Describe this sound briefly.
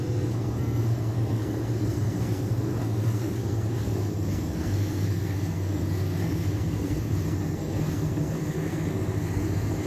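Speedboat engine running steadily at speed, a loud continuous drone over an even rushing noise.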